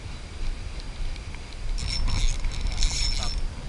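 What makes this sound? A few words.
fishing reel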